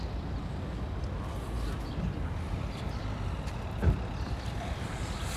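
Street traffic ambience: a steady low rumble of passing cars, with one brief thump about three and a half seconds in.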